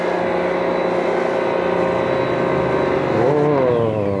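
Electric motor of a snow-foam washing machine running steadily with a hum while snow foam is sprayed on, the foam stage of a motorbike wash. Its pitch bends and it swells near the end.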